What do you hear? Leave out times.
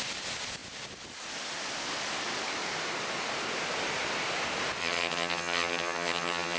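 A brook in flood, with fast white water rushing loudly and steadily.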